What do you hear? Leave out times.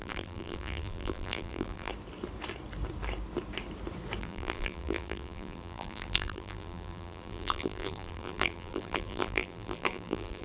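Close-miked chewing of sushi rolls: soft crunches and many irregular wet mouth clicks and smacks.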